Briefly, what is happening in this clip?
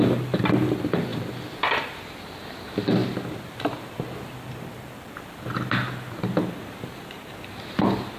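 Hard plastic clicks and knocks as a toy car's plastic battery-box remote control is closed and its cable plug connectors are handled and fitted. The clicks are irregular.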